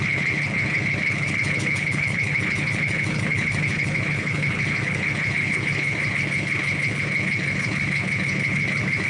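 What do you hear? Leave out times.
Toyota 1C four-cylinder diesel engine, bare on a stand with its intake ports open, idling steadily with a rapid diesel clatter and a steady high whine over it. The mechanic says it runs fine now that its injection pump problem has been fixed.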